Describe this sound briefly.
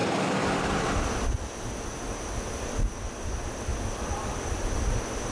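Airstream astronaut van motorhome driving past, a steady rush of engine and road noise.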